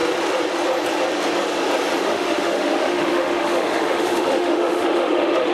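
Lionel O gauge New York Central Niagara model steam locomotive and its passenger cars running past on three-rail track: a steady whirring rumble of motor and wheels with a steady hum.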